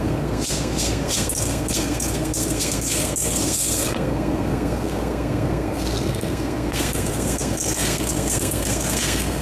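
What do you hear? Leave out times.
Seasoned greens being tossed by hand in a stainless steel mixing bowl: irregular rustling of the leaves with light clinks and taps against the bowl.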